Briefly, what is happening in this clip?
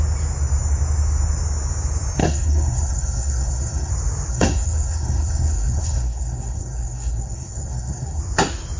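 Steady high-pitched buzz of insects in summer woods, with about eight scattered sharp clicks and taps.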